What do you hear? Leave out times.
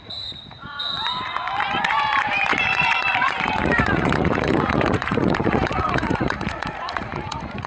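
A referee's whistle blown in three short blasts.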